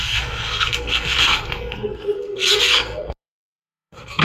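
Hands mixing rice flour with warm water in a steel bowl: fingers rubbing and scraping through the crumbly, half-wet flour against the metal. The sound cuts out abruptly about three seconds in, and a few sharper knocks of handling follow near the end.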